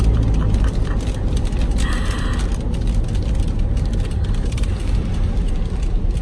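Steady low rumble of a car driving, heard from inside the cabin, with rain tapping on the windshield and roof.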